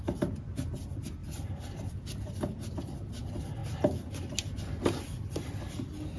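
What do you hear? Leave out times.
Screwdriver tightening the hose clamps on a fuel filter's lines: faint, scattered small clicks and scrapes of metal over a low steady hum.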